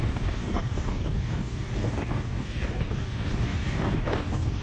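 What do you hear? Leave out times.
Strong wind buffeting the microphone over the steady low rumble of the iron ore train rolling along the rails.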